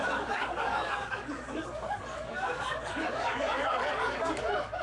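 Audience laughing, loudest at the start and dying down.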